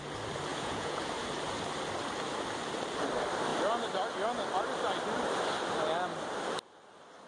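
Fast floodwater rushing down a concrete ditch channel, a steady loud rush of turbulent water that cuts off suddenly about six and a half seconds in.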